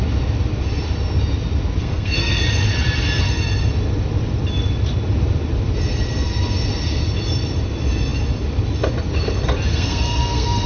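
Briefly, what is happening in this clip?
Freight train moving with a steady low rumble, with high-pitched steel wheel squeal that comes and goes.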